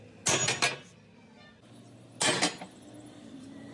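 Two sharp metallic clanks on sheet steel about two seconds apart, each followed by a quick short rattle, over a faint steady low hum.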